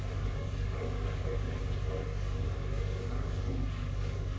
Trakai, Lithuania, listening in tube
small microphones in some ventilating tube going underground